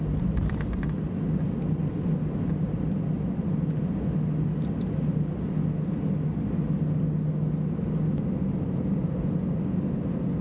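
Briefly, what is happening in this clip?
Cabin of an Airbus A320-200 taxiing: a steady low hum and rumble from the jet engines and rolling gear.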